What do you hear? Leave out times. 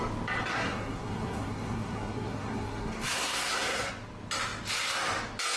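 Hand work on steel parts: scattered knocks and clanks as a welded mild-steel bar structure is unclamped and test-fitted to the car, over a steady hum.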